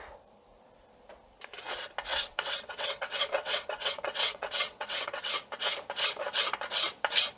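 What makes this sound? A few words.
wood scraper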